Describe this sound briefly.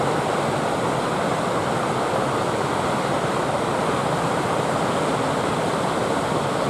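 Ocean surf breaking and washing on a beach.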